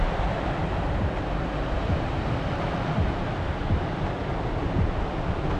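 Lake Michigan waves breaking and washing onto a sandy, rocky shore, a steady surf, with wind rumbling on the microphone.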